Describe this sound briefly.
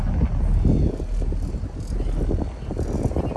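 Steady low rumble of a motor boat underway, mixed with wind on the microphone, and people talking indistinctly over it.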